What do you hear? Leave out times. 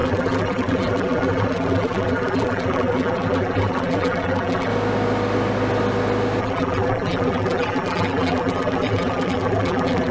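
Liebherr LTM 1750-9.1 mobile crane's six-cylinder diesel crane engine running steadily while the crane works its boom, a constant low hum with several steady whining tones over it.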